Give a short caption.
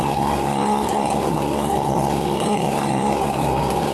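Zenoah G3800 two-stroke chainsaw engine running after starting, at a mostly steady speed.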